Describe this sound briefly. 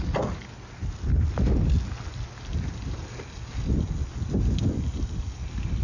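Garden hose spraying water onto a smouldering woodpile, heard through a heavy low rumble on the phone's microphone, with several louder swells.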